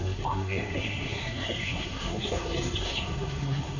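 Young turkeys calling faintly while they feed: a few short, high peeps and one longer high call about a second in.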